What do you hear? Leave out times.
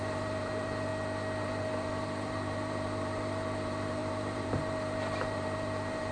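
Steady electrical mains hum with a few faint, brief clicks.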